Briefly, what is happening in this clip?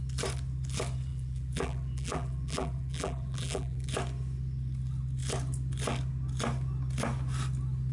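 A kitchen knife chopping a Japanese long green onion (negi) into small rounds on a wooden cutting board.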